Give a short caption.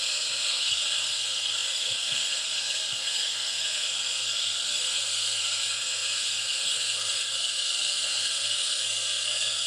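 A recorded airliner engine start-up soundtrack playing through small PC speakers inside a model aircraft fuselage. With both engines running, it gives a loud, steady turbine hiss and rush over a faint low hum.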